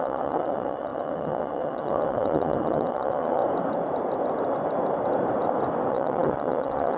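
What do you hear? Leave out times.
Steady riding noise of a Razor MX500 electric mini dirt bike under way: a faint steady motor whine over a constant rush of wind and tyre noise, with road traffic alongside.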